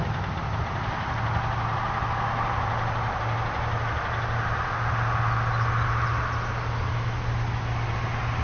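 Steady low hum of an idling engine over outdoor background noise.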